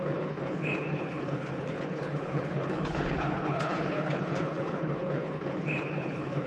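Steady din of an ice hockey arena during play, with faint clicks and two brief high chirps, one about half a second in and one about five and a half seconds in.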